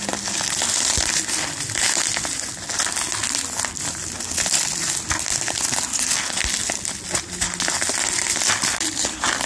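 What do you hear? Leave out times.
Plastic packaging crinkling and crackling as it is handled and unwrapped, in repeated louder bouts with sharp clicks.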